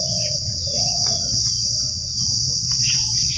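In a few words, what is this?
insects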